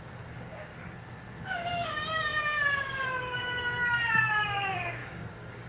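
A house cat giving one long, drawn-out yowl that starts about two seconds in, lasts about three and a half seconds and slowly falls in pitch.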